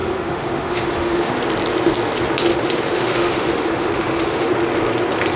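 Halloumi slices sizzling in oil in a nonstick frying pan: a faint, steady hiss with small scattered crackles. A low steady hum sits underneath.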